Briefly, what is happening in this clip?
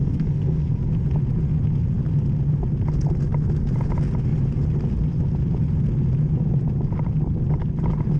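Mountain bike descending fast over snow, mud and gravel: a loud, steady rumble of tyres on the track and wind on the camera, with many scattered clicks and rattles from stones and the bike.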